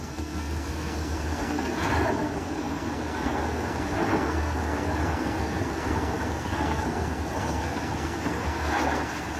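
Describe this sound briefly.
Hydraulic crawler excavator's diesel engine running steadily under load.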